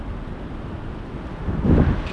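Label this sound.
traffic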